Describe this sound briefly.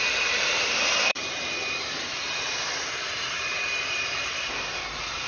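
Handheld electric air blower running, a steady rush of air with a high motor whine, blowing water out of a van's panel gaps and seams.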